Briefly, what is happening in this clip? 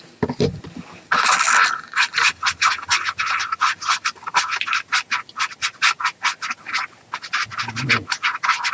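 A paintbrush mixing paint on a plastic palette tray.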